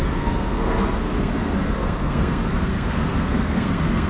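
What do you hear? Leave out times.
New York City subway train heard from inside the car: a steady rumble and rattle of wheels on the track as it pulls out of a station and gathers speed.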